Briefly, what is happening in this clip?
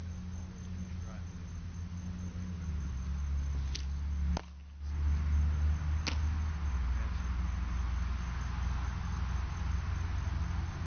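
Steady, high-pitched insect chorus droning without a break over a low rumble. A few sharp clicks or knocks cut in now and then.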